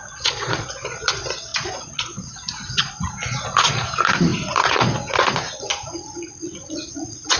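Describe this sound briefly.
Crunching and cracking of small crab shells as a person bites and chews: irregular sharp cracks.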